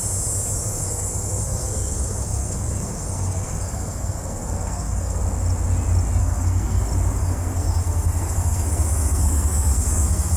Used H4n for recording
Ambience High Park Toronto Early Evening August 19, 2021
Cricket and Insect Buzzing
Background Traffic
Helicopter Above starts around 1:21
Park, Background, High, Crickets, Buzzing, Field, Helicopter, Traffic, Insect, Recording, Ambience, above